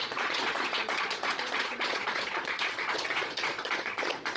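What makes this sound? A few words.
applause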